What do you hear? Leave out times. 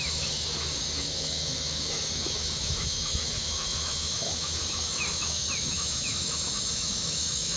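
Two bully-breed dogs panting, over a steady low hum.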